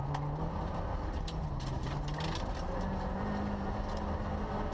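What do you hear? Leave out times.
Rally car engine heard from inside the cabin, running hard on a gravel stage; its note holds high.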